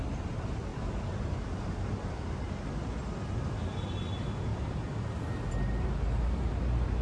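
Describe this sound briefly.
City street traffic: vehicles running past in a steady roar of engines and tyres.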